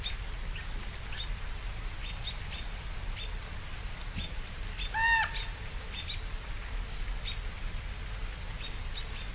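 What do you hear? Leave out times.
Birds chirping steadily, with three louder, clearer calls.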